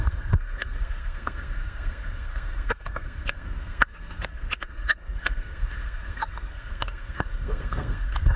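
Low rumble of wind and handling on a handheld microphone, with irregular sharp clicks throughout and a faint steady high hum behind.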